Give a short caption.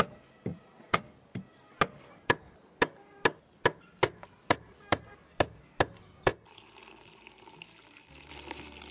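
Cleaver chopping dried fish on a wooden board.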